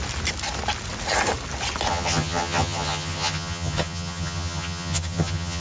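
French fries frying in oil in a pan over a campfire: a steady sizzle with irregular spits and pops.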